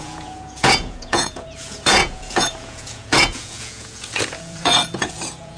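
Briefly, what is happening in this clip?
Cleaver chopping lemongrass and ginger on a wooden chopping block: a series of loud, sharp chops at uneven intervals, some in quick pairs.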